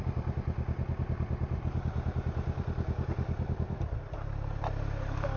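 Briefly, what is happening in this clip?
Kawasaki naked motorcycle engine idling with an even, rhythmic pulsing beat.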